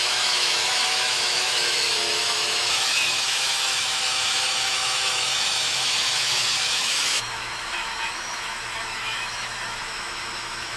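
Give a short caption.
Random orbital sander running on a cast-iron milling machine base with a steady low hum.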